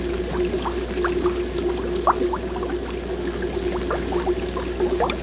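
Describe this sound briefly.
Aquarium air bubbles rising in continuous streams and bubbling at the water surface, a dense irregular patter of small blips and pops. A steady low hum runs underneath.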